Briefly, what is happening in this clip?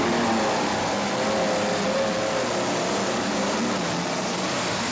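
Turbocharged diesel engine of a Case IH 7250 Pro Stock pulling tractor running flat out under load as it drags the sled. A thin high whistle sits over the engine note.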